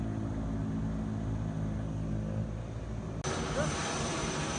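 Steady drone of an aircraft engine with several held low tones. A little over three seconds in it cuts off suddenly to open apron noise with voices and a faint high steady whine.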